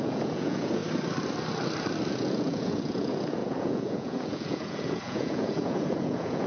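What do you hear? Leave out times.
Moped being ridden along a road: steady engine and road noise mixed with wind rushing over the microphone.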